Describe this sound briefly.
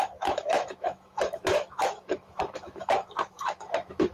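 Close-miked crunching and chewing of wet chalk coated in paste: a rapid run of sharp crunches and wet mouth sounds.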